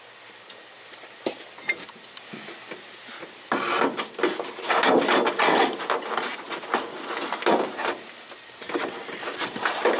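Irregular knocking, clicking and scraping as interior trim in a 1986 Ford F-150 cab is pried and worked loose by hand. A few sharp knocks come about five to eight seconds in, after a quiet start.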